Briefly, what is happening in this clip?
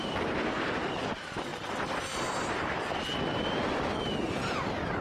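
Mototec off-road electric skateboard riding fast over pavement: heavy wind rush on the microphone and tyre rumble.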